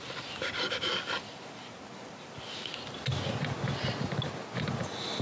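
A knife scrapes briefly as it slices a chocolate snack cake on a wooden cutting board. Then come sharp metal clicks and handling knocks as a spider-leg camping stove's fuel hose is fitted to its gas canister. Near the end a thin, high, steady hiss begins as gas starts to flow.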